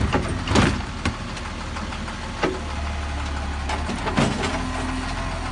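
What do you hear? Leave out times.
Side-loading garbage truck's diesel engine running while its hydraulic lifting arm works, with repeated sharp clunks of wheelie bins being knocked and set back down.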